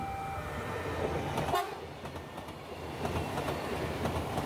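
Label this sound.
level crossing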